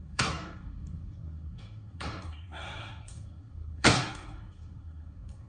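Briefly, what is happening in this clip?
A handful of sharp metal knocks and clanks from hand tools working bolts on a motorcycle transmission case as they are snugged down.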